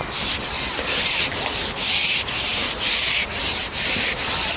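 Loud rhythmic rasping, about two strokes a second with short gaps between, like a hand saw or sanding stroke.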